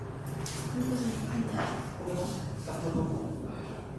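Indistinct speech from a voice in the room, with a few short soft swishes about a second apart.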